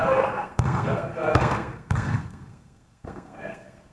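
Basketball bouncing on a hardwood gym floor, about four bounces roughly a second apart, each echoing in the large hall, with players' shouts over the first half.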